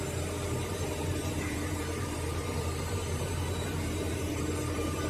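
Steady low machine hum with a few faint steady tones above it, from the electro-hydraulic press brake's motor and hydraulic pump running at idle.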